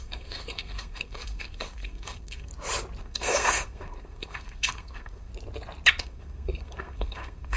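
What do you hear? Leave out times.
Close-miked eating of kalguksu noodles and fresh napa-cabbage kimchi.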